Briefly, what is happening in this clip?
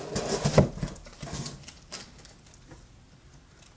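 Comic books being handled while sorting through a box: rustling with a few soft knocks.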